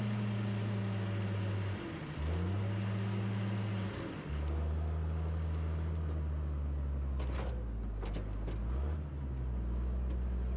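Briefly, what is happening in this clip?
Diesel engine of a heavy logging machine working under changing load.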